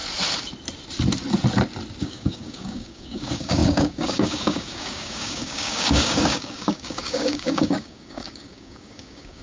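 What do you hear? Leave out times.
Plastic bag and cloth rustling as patterned fabric is pulled out of a large plastic bag and handled, in soft stop-start bursts with a few light knocks.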